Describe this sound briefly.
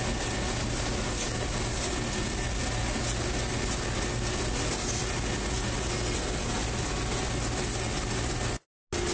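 Bizon Rekord Z058 combine harvester running steadily while harvesting barley: a loud, continuous engine and threshing-drum drone.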